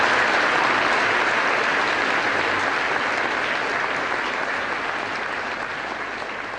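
Audience applauding after a speech, a steady clapping that slowly fades away near the end.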